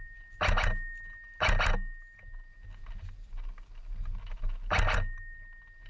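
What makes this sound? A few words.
airsoft gun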